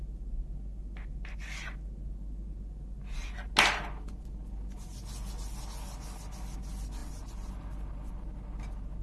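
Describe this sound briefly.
Hands rolling and handling soft dough on a floured table: soft rubbing and brushing.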